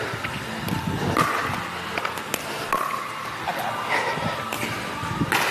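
Pickleball rally: paddles hitting a plastic pickleball, several sharp pops a second or so apart, the loudest about three seconds in, each ringing briefly in the indoor hall.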